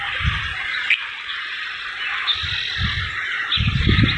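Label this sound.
birds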